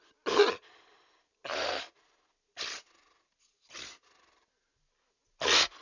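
Sea lion barking: a string of short, rough barks about once a second, dropping off in the middle, then two loud barks close together near the end.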